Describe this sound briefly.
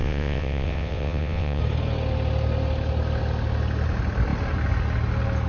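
Tractor engine working as its front loader bucket digs into a manure pile.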